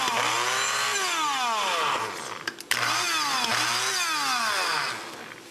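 Mr. Coffee electric blade coffee grinder's motor run in two short bursts of about two seconds each, spinning up and winding down each time. It runs because the lid is clipped on and pressed down, closing the contact the grinder needs. A click starts the second burst.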